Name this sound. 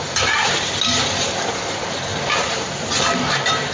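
stirring pot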